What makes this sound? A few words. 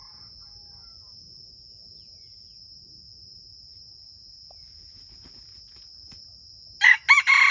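rooster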